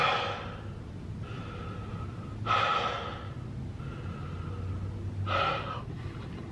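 A man breathing heavily through his open mouth: three loud breaths about three seconds apart, with quieter breaths between, each carrying a thin whistle. It is laboured breathing from someone who says he has chest pains and can't get enough air.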